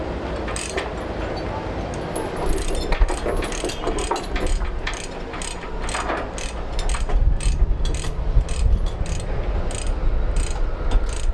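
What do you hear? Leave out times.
Steel tie-down chains and binders being handled on a trailer: metallic clinking.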